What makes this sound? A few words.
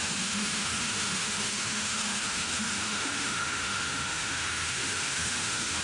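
running water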